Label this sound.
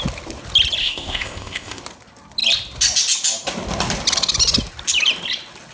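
budgerigar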